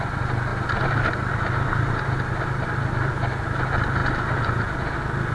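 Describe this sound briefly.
Motorcycle engine running steadily at low speed while the bike is ridden slowly, heard from the rider's position.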